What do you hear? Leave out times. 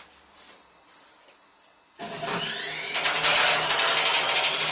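A few knocks and a click on the bare washing machine drum rig.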